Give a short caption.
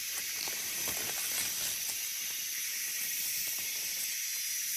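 Steady high-pitched drone of insects in the forest. Under it come a few faint scrapes and rustles as hands and a knife dig and trim mushrooms in dry leaf litter.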